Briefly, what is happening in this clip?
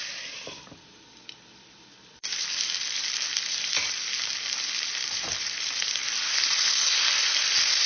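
Sliced potatoes, onions and bell peppers sizzling in a frying pan while a wooden spatula stirs them, with a few knocks of the spatula against the pan.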